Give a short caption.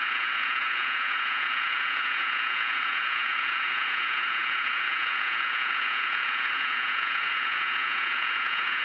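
Steady in-flight noise of a light propeller aircraft: the engine and propeller drone under a strong, even hiss, unchanging throughout.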